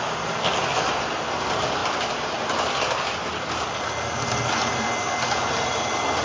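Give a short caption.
HO-scale model train running on a layout.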